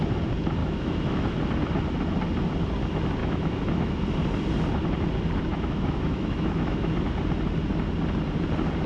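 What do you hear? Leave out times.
Helicopter in flight: a loud, steady, low drone of rotor and engine that does not change.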